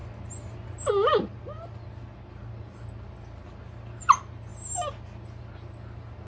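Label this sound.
dog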